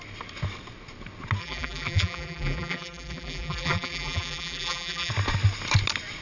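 Irregular knocks and scuffs from a snowboard and boots shifting on packed snow, picked up right against a body-mounted action camera, over a low rumble.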